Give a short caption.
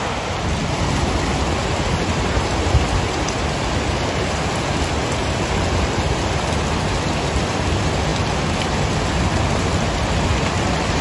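Steady rush of running water.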